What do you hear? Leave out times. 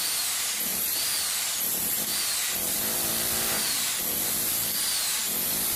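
Electric rotary hammer with a chisel bit hammering continuously into hollow ceramic brick and mortar, chipping out a groove in the wall.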